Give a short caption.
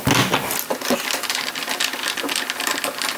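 Rapid light clicking of a hand screwdriver being turned on a screw in the 3D printer's frame, loosening it to take out the nut.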